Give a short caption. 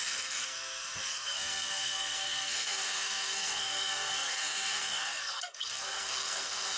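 A homemade 2x72 belt grinder with a 1.5-horsepower motor runs while steel is ground against its abrasive belt.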